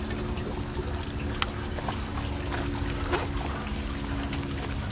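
Wind rumbling on the microphone with scattered small ticks, like raindrops, and a steady low hum underneath.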